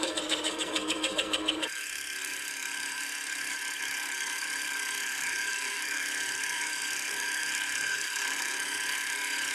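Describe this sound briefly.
Slitting saw on a Sieg X2.7L mini mill cutting a full-depth slot in a block of aluminium, over the mill's motor.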